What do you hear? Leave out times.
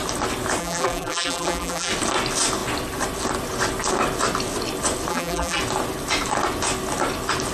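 Biting and chewing corn on the cob: a steady run of small, irregular crunches and wet mouth clicks as kernels are bitten off the cob.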